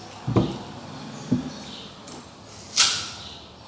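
Someone eating crisp unripe green mango: two dull low thuds about a second apart, then a loud sharp crunch about three seconds in.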